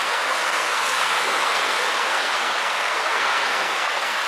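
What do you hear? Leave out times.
Small ocean waves breaking and washing up a sandy beach.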